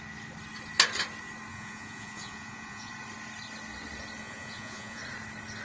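A steel milk bucket set down on the ground, giving a sharp double clank about half a second in, over a steady background hum and hiss.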